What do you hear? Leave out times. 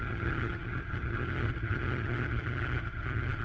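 Snowmobile engine running at speed.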